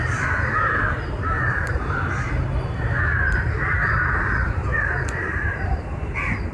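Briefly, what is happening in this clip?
Crows cawing over and over, in runs of several short calls, with a steady low rumble beneath and a few faint sharp clicks now and then.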